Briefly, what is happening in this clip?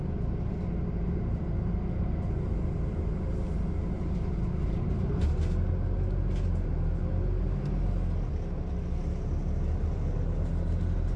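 Scania articulated city bus under way, heard from inside the passenger cabin: a steady low engine and road rumble.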